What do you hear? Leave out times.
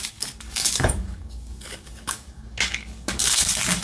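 Small plastic bags of diamond-painting drills crinkling as they are handled, in several bursts, with sharp clicks from a small plastic storage container and tray.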